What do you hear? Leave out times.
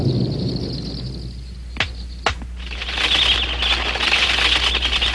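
An organ chord dies away.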